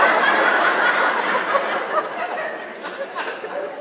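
Theatre audience laughing loudly, dying away gradually over a few seconds.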